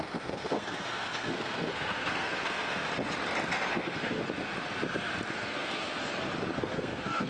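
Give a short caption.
Jet aircraft noise: a rushing sound that swells and fades, with a faint steady high whine.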